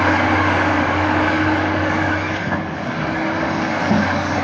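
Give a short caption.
JCB JS215 tracked excavator's diesel engine running steadily while it digs and shifts snow, with repeated sharp clanks and knocks from the working machine in two busy spells.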